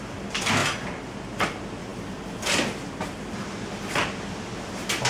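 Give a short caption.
A sheet of printer paper being folded and creased by hand into a paper plane: irregular short crackles, taps and rustles.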